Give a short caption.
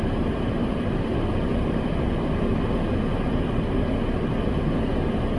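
Steady low rumble inside a parked car's cabin, as from the car running.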